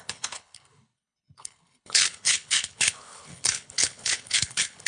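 Metal tongs clicking against a wire rack and sheet pan as thin chicken cutlets are turned. After a short pause comes a dense run of crunchy clicks from a salt or pepper grinder being twisted to season the cutlets.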